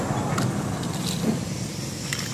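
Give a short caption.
Metal bottle caps clinking against each other and into a plastic tray as they are scooped up and dropped in.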